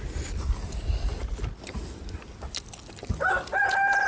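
A rooster crows once: one long, loud call that begins near the end, after a few light clinks of steel dishes.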